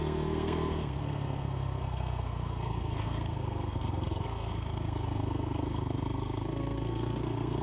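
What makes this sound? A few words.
ATV engine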